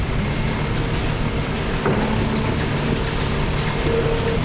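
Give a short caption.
Heavy lifting machinery's engines running steadily: a low hum with a rumble under it.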